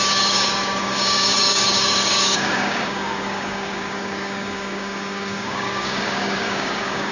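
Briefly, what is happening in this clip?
Steady industrial machinery hum with several held tones.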